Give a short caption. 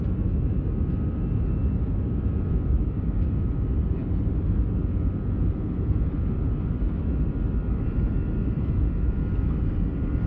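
Boeing 737 turbofan engines at takeoff thrust, heard inside the cabin during the takeoff roll.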